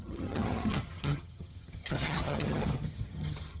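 Plywood cabinet drawers on metal slides being slid shut and pulled open, with a few sharp knocks as they stop. The slides are stiff, set to hold the drawers shut while driving.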